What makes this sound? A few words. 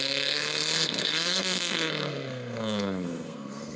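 truck engine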